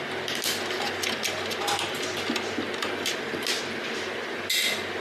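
Scattered light clicks and taps of hands handling SATA cables and metal parts inside a desktop computer case, with one louder clatter about four and a half seconds in.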